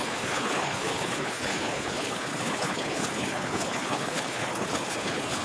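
Textile machinery running in a weaving mill: a loud, dense mechanical clatter with sharp clicks in its second half. It cuts off abruptly just before the end.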